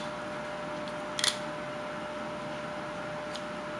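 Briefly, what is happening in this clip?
Carving knife slicing shavings off a wooden toy-gun blank: about six short, sharp cuts.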